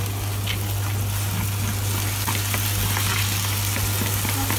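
Food sizzling in a frying pan as cold cooked rice is tipped onto the frying chicken and sauce, with scattered light ticks and scrapes from the rice and spatula. A steady low hum runs underneath.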